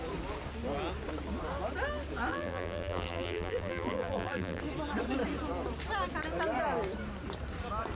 Old open market, Bałuty, Łódź, Poland
binaural walk-through of the old open market in Baluty. Made during a sound workshop organized by the Museum Sztuki of Lodz.